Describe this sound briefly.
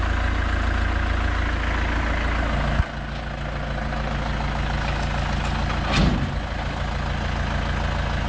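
Compact tractor's diesel engine running steadily, with light metallic clinks.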